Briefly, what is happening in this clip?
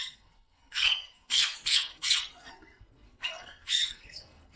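A flock of parakeets calling: many short, sharp screeches in quick runs, often overlapping, with a few brief pauses.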